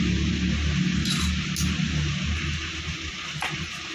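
Two light clicks of miniature stainless steel toy cookware being handled, over a steady low background hum.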